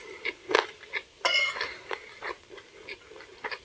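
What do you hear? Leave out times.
Metal fork and spoon scraping and clinking against a plate as rice and food are scooped up: a run of irregular short clicks and scrapes, some ringing briefly.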